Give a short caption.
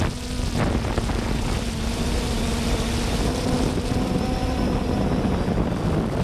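Quadcopter drone's motors and propellers humming steadily, heard from the drone's own onboard camera, with wind buffeting the microphone.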